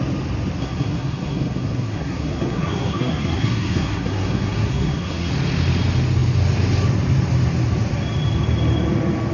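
Airbus A320neo's CFM LEAP-1A turbofan engines passing overhead: a steady, low jet rumble that grows louder about halfway through.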